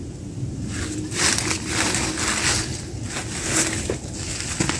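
Footsteps crunching through dry fallen leaves, an uneven series of steps starting about a second in.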